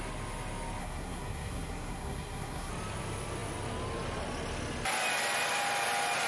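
A John Deere tractor pushing a front plow blade along a snowy street, its engine running with a strong low rumble and a pitch that rises slightly as it comes closer. About four and a half seconds in, the sound cuts sharply to the steady, high whine of a Larue snowblower driven by a John Deere 8360R.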